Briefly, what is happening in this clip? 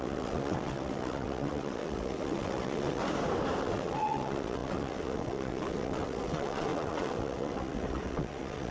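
A moving railway train heard on board: the steady rumble of wheels running on the rails, with a few knocks from the track.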